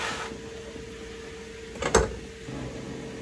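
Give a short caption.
Knife cutting an onion on a cutting board: a few separate taps of the blade on the board.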